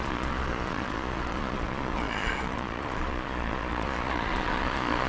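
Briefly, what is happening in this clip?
Road traffic heard from a moving bicycle.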